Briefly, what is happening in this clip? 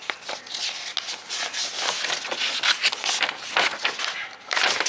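Paper pages of an instruction booklet rustling and crackling as they are handled and flipped, in repeated bursts.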